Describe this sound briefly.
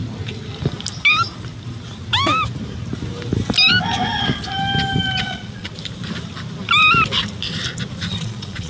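Very young kittens mewing.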